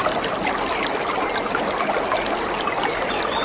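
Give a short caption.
Shallow stream running steadily over rocks, a constant trickling wash of water.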